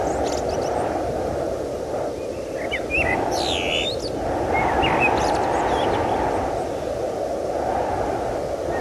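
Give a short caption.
Outdoor nature ambience: a steady low rush like wind.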